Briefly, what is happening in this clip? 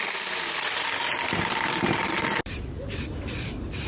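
Electric angle grinder grinding a steel knife blade, a loud rasping grind whose motor pitch sags and recovers again and again as the disc is pressed into the steel.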